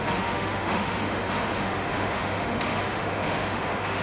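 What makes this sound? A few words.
machine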